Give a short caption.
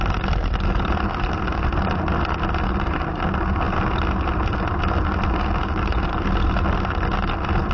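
Motorcycle engine running steadily at cruising speed, mixed with wind and road rush.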